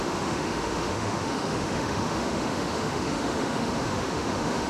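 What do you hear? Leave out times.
Steady rushing of a low river waterfall, mixed with wind on the microphone.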